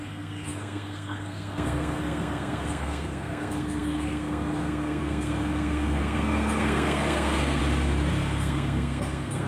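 A low rumble that starts suddenly about one and a half seconds in, swells to its loudest about six and a half seconds in with a rising hiss, then eases off.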